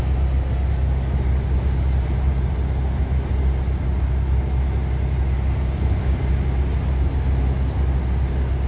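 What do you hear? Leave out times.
Steady low rumble of engine and road noise inside a large vehicle's cabin at motorway speed.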